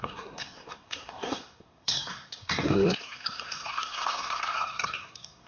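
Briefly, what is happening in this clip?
A person eating.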